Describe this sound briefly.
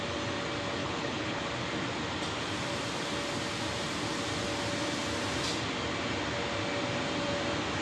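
Italian FS E.652 electric locomotive approaching and passing at speed with a freight train of loaded flat wagons.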